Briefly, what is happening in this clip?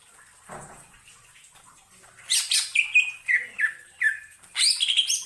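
Greater green leafbird (cucak ijo) singing in full voice ('gacor').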